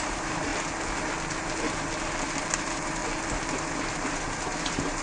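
Grated cheese frying in a pan: a faint, steady sizzle with a few small crackles.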